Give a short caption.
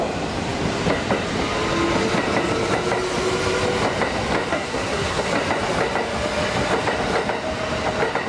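Hanshin 1000 series electric commuter train passing close, its wheels clattering over the rail joints, with a whining tone from the drive.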